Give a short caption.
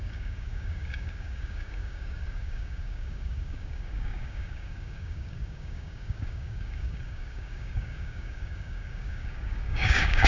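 Small waves washing in over a pebble beach, rising and falling, with wind rumbling on the microphone.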